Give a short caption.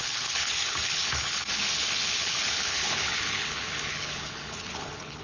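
Cabbage, carrot and celery sizzling as they are stir-fried in a frying pan, with a spatula tossing them and now and then knocking on the pan.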